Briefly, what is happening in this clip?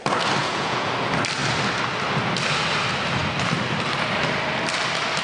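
Inline hockey play on a wooden sports-hall floor.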